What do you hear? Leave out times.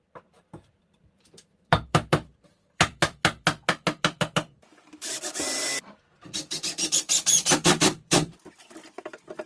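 Cordless drill driving screws into wall battens in several short bursts.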